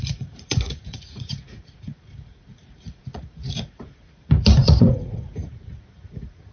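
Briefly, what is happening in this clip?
Small metal-on-metal scraping and clicking as a knife blade is levered under a folding knife's handle scale to pry it free.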